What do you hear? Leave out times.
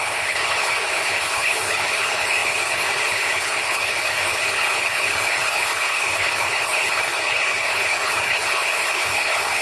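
Bench grinder running with a sanding disc while a bacan gemstone on a dop stick is pressed against it: a steady whir with a grinding hiss over a low motor hum.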